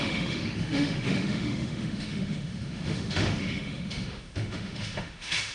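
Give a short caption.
A large shop door being opened, rolling and rattling in its track in a few long pulls before it stops.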